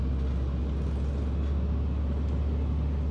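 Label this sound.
vehicle engine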